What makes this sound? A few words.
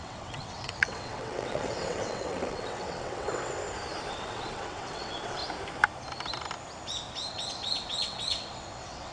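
bird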